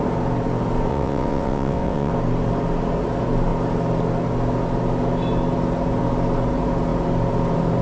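Steady mechanical hum from a machine running in the background, holding several even tones without change. A faint high-pitched tone sounds briefly about halfway through and again near the end.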